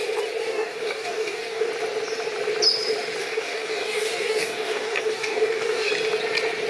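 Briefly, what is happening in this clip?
Forest ambience.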